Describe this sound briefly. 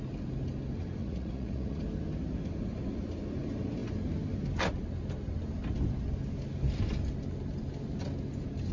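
Campervan driving slowly, its engine and tyres making a steady low sound.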